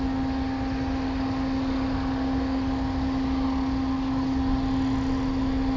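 A steady low hum, one unchanging tone, over a faint even background hiss.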